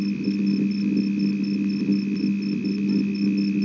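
Steady low electrical hum with a faint thin high whine in the soundtrack; a voice breaks in just before the end.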